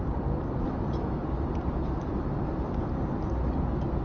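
Airliner cabin noise in flight: a steady low rumble and rush that does not change, with a few faint light ticks over it.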